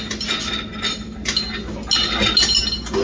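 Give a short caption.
Home-gym cable machine worked through lat pulldown reps: the weight stack, chain and handle clink and rattle again and again as the weight is lifted and lowered, along with the lifter's heavy breathing with each rep.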